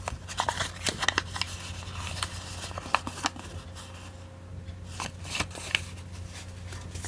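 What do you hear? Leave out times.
Origami paper being folded and creased by hand: irregular rustles and sharp crackles as the paper is bent and pressed flat, with clusters of crinkling several times. A faint steady hum lies underneath.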